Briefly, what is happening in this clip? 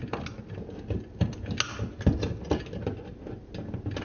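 An old metal electrical box being worked loose and pulled out of a drywall opening: irregular metallic clinks, knocks and scraping.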